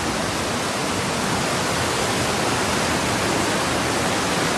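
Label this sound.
stream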